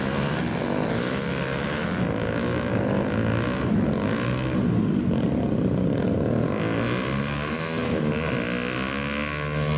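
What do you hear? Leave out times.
Yamaha Vixion single-cylinder four-stroke motorcycle engines revving, their pitch sweeping up and down over and over, with more than one bike revving at once at times.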